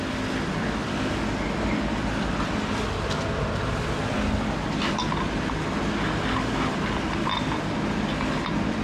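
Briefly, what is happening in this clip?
Scattered sharp clicks and taps of metal pulley parts being handled and test-fitted on an engine, over a steady background hum.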